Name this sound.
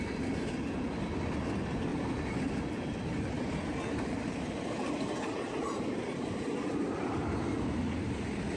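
train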